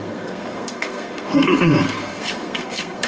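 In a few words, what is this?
pastel pencil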